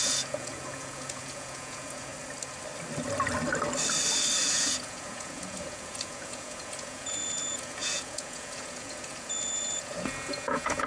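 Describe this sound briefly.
Scuba diver breathing through a regulator underwater.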